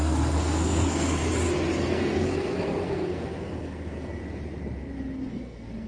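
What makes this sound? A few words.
truck engine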